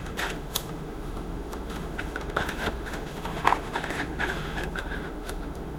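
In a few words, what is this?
candy box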